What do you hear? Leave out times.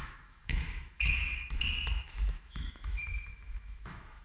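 Volleyballs bouncing and thudding on a sports-hall floor, about eight separate hits, with a few short squeaks in between.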